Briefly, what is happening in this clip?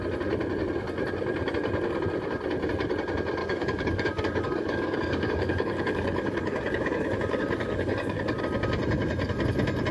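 Caterpillar D5 crawler dozer's diesel engine running steadily under load while levelling the ground.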